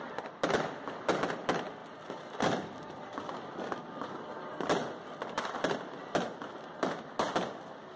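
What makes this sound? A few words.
fireworks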